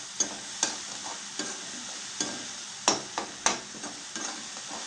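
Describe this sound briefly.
Onions and tomatoes frying in oil in a non-stick kadai, giving a steady sizzle. A spatula stirs them, with irregular scrapes and sharp taps against the pan, a few of them louder.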